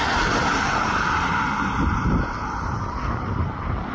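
Boeing 737 MAX 8's CFM LEAP-1B jet engines, a steady whine and rush that is loudest at the start and slowly fades as the airliner moves away, with wind buffeting the microphone.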